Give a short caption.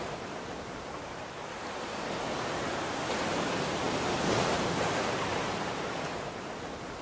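Ocean surf.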